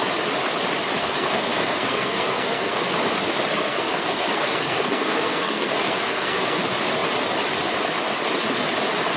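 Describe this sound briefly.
Rushing water of a rocky stream: a steady, even hiss of fast-flowing water over stones.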